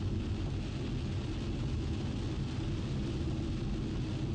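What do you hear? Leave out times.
Rain drumming on a car's windshield and roof, over steady road and engine noise, heard from inside the moving vehicle.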